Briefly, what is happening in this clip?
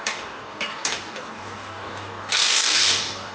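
A power driver running in three bursts, short.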